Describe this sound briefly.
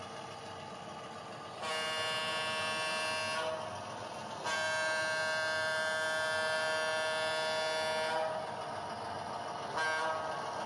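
ESU LokSound Select sound decoder in an HO-scale Walthers SW8 switcher, playing diesel switcher sounds through its small speaker.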